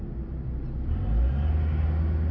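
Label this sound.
backhoe engine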